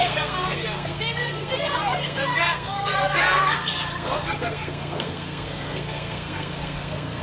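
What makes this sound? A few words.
street crowd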